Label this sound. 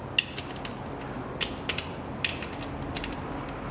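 torque wrench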